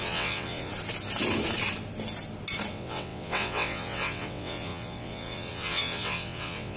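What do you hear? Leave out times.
Wire whisk stirring dry flour, semolina, cocoa and sugar around a stainless steel bowl.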